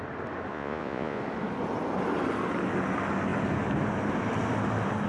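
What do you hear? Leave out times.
Road traffic noise.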